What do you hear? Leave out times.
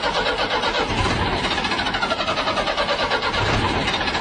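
Rapid, steady sputtering like an engine running, with fast even pulses throughout.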